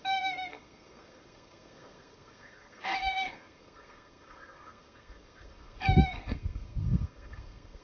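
Four single goose honks, each short, about three seconds apart. A low rumbling noise joins in for the last third and is as loud as the honks.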